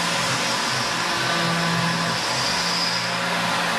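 Tormach 770 CNC mill running a finishing pass with an end mill in aluminium: a steady hiss of spindle and cutting noise over a low hum.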